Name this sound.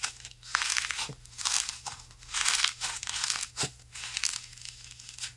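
slime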